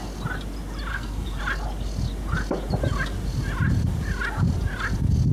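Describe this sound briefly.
Sedge warbler singing: a fast, varied stream of short chattering and scratchy notes. Wind buffets the microphone in gusts.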